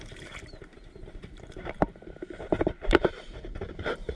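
Irregular knocks and bumps on a plastic kayak as gear is handled aboard, the loudest two around two and three seconds in, over a steady rush of wind on the microphone.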